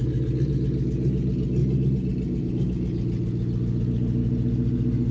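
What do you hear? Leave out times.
1995 Lexus LS400's 4.0-litre V8 idling steadily, a low, even exhaust note.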